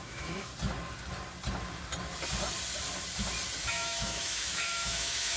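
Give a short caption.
The 1875 steam locomotive INYO heard from its cab while under way.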